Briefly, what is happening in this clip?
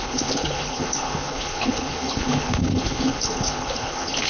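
Thin stream of tap water running from a bathroom faucet into the sink basin, splashing over a kitten's head and paws, with small splashes and drips throughout.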